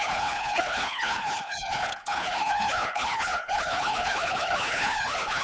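Small dogs yipping and whining in a rapid string of short, high calls, loud.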